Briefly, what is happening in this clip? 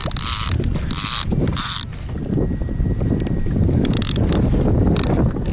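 Large spinning fishing reel working under a fighting fish, in many short, irregular bursts of ratcheting clicks and whirs, over a steady low rumble of wind on the microphone.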